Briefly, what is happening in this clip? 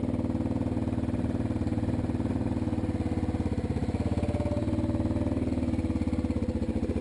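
2005 DS650X quad's single-cylinder four-stroke engine running steadily while the quad is ridden at low speed, its pitch rising and falling a little with the throttle.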